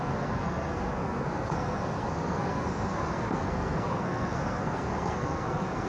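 Tennis ball struck by racquets in a baseline rally: four sharp pops about two seconds apart, the third the loudest, over a steady low background noise.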